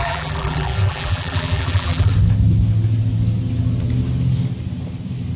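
Cordless drill with a socket extension spinning out a carburetor mounting bolt, a motor whine over a hiss that stops about two and a half seconds in. After it, a low steady rumble continues.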